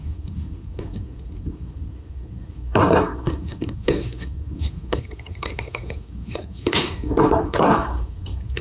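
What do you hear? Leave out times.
Seasoning ground over a bowl of raw eggs, a run of gritty clicks and scrapes.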